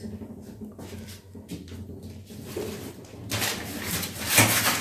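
Polythene sheet crinkling as it is handled around a hand-pressed maize-flour roti, faint at first and loud from about three and a half seconds in.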